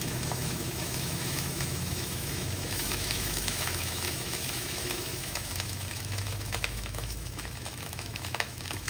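Fried rice with diced ham, egg and onion sizzling in a wok while a wooden spatula stirs and scrapes it. Sharp clicks of the spatula against the wok come more often in the second half.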